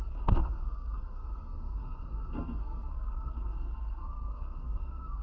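Low steady rumble of a stationary car heard from inside its cabin, with one sharp loud bang about half a second in and a fainter knock about two and a half seconds in.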